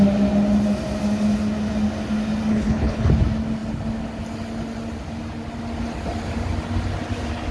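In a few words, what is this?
train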